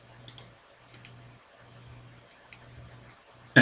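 A few faint computer mouse clicks, spaced about a second apart, over a faint low hum. A man's voice starts right at the end.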